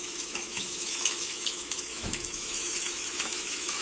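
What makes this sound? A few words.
frying food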